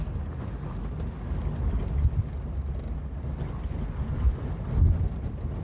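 Inside a small manual-transmission car driving slowly on a rough, bumpy street: steady low engine and road rumble, with a few dull thuds from the car jolting over the uneven surface about two, four and a half and five seconds in.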